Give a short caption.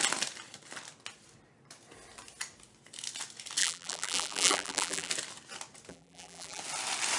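Foil trading-card pack wrappers being torn open and crinkled in the hands, in irregular bursts with quieter gaps between.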